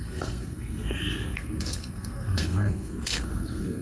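A few small clicks and snips from handheld wire strippers working on a wire, with one sharper click a little after three seconds in.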